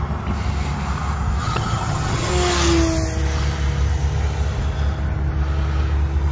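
Tower Hobbies P-51 Mustang RC plane flying by, its motor and propeller giving a thin whine that drops in pitch as it passes about two and a half seconds in, over a steady low rumble.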